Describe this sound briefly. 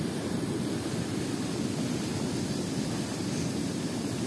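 Steady rush of fast-flowing, foaming river water.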